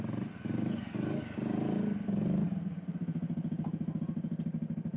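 Bajaj Discover motorcycle's single-cylinder four-stroke engine running, revving up and down unevenly for the first two to three seconds, then settling into a steady, evenly pulsing idle. It cuts off abruptly at the end.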